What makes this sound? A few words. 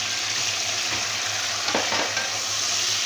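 frying food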